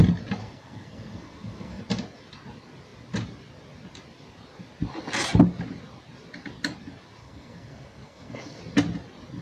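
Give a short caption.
Irregular clicks, knocks and scrapes from hands handling a UPS circuit board and small tools on a workbench while the board is being freed from the unit.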